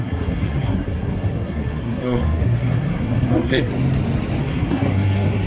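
A motor vehicle engine running steadily at low revs, a continuous low rumble.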